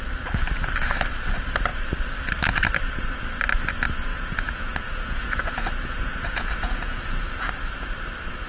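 Steady low rumble and hiss of cleanroom air handling, with a faint steady tone in the midrange. A few brief rustles sit on top, the loudest about two and a half seconds in.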